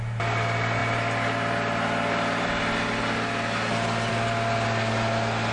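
Motor grader's diesel engine running steadily with a deep, even hum. About half a second in, a louder layer of mechanical noise joins it.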